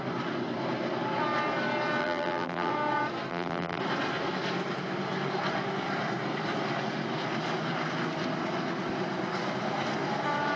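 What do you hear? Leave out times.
A pair of ALCo diesel locomotives working under power, their engines giving a loud, steady drone throughout. Several short bursts of steady high tones sound over it.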